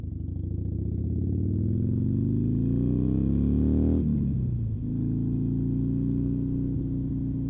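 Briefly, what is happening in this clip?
Harley-Davidson Sportster Forty-Eight's air-cooled V-twin accelerating hard up to highway speed.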